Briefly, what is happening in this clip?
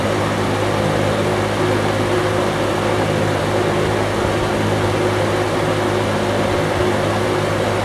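Berns Air King 20-inch reversible box fan running: a steady motor hum under the rush of air from the spinning blades. The motor runs smoothly with no added oil.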